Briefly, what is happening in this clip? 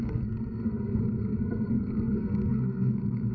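Steady loud rumble of wind and tyre noise from a camera riding on a mountain bike over gravel and dirt trail.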